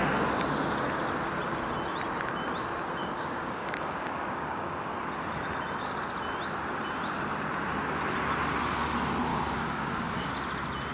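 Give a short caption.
Cars passing close on an asphalt road.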